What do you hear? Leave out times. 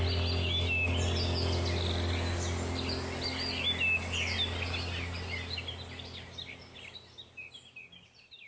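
Background ambient track: birds chirping over a steady low drone.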